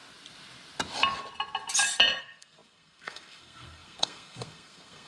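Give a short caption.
A metal ladle scraping and knocking against a large aluminium wok as a meat and greens stir-fry is tossed. There are irregular clanks and scrapes.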